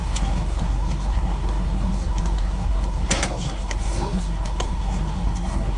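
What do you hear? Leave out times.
Diesel engine of a DAB articulated city bus idling steadily, heard from the driver's cab, with a few short sharp sounds over it.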